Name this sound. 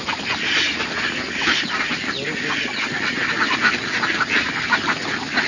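duck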